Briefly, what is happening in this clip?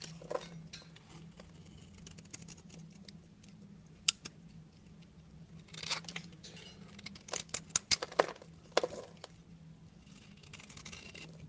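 Utility knife blade scraping and carving into a crumbly bar of soap.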